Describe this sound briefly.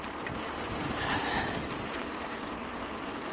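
Steady noise of a bicycle ride: the tyres rolling over paving stones, with wind on the microphone.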